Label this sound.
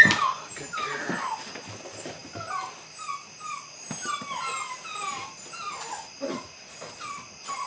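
puppy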